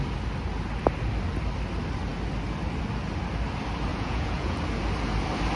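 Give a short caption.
Steady rushing of wind and ocean surf, heavy in the low end.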